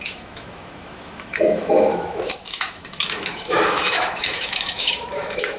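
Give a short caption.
A paper banknote being folded and creased by hand: crisp crinkling and crackling of the note.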